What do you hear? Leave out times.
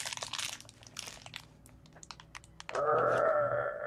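A crinkly wrapper around a Disney Doorables mini figure being crumpled and torn open by hand.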